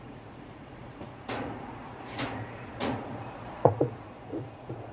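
Handling noises at the centre hub of a top-loading washer's wash basket: a few scrapes, then sharp knocks about four seconds in and again near the end.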